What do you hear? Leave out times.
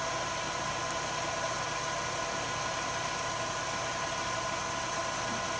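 Metal lathe running, turning a steel bar with a carbide insert tool.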